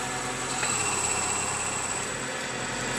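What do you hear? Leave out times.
Valtra tractor's engine and the hydraulics of its crane-mounted Farmi 35 energy grapple running steadily, with a constant high whine. The grapple's cutting head works in repeated bursts of harsh, louder noise.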